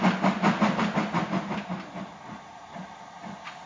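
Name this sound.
steam locomotive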